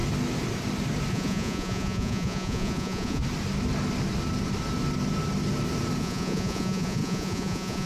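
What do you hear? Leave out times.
V set double-decker electric train rolling along the platform with a steady low running hum.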